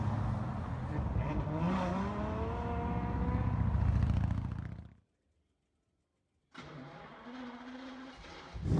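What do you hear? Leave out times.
Supercar engines revving and accelerating hard, one car after another, the pitch climbing through the gears several times.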